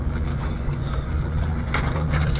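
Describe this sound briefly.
Vehicle engine running steadily at low revs under load up a steep track, heard from inside the cabin.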